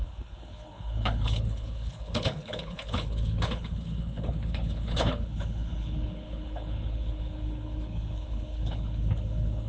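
JCB 3DX backhoe loader's diesel engine running steadily under load while the backhoe digs soil, with several sharp clanks and knocks of the bucket and arm, the loudest about four and a half seconds in.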